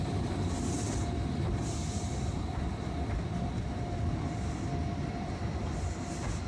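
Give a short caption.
Sotetsu 11000 series electric train rolling past at close range: a steady rumble of wheels on rail with a constant hum and several brief high hisses.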